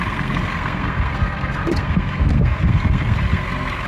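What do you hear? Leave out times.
Ford 7.3L Power Stroke V8 turbo-diesel idling steadily.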